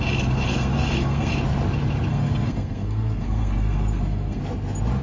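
Old Mercedes-Benz truck's diesel engine running, heard from inside the cab, with a light rattle about twice a second in the first half. About three seconds in, the engine note drops lower, and it comes back up near the end, as during a gear change.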